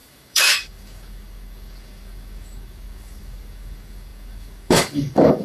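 A single short, sharp click of a DSLR's shutter firing a frame with the studio flash, followed by a faint low mains hum. Near the end come a few louder short sounds and a voice saying "okay".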